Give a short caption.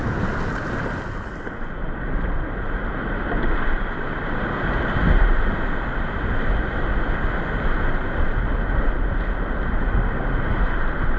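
Whitewater rapids rushing and splashing steadily around a kayak.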